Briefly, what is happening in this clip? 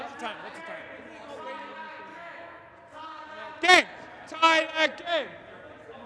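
Men's voices across a large indoor sports hall: distant talk among players.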